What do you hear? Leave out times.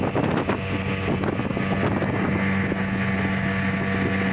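Motorboat engine running steadily at speed, with water rushing and splashing past the hull.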